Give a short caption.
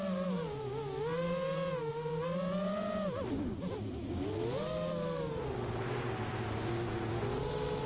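Brushless motors and 5045 propellers of a QAV210 racing quadcopter whining, heard from the GoPro Session on its frame; the pitch rises and falls with the throttle.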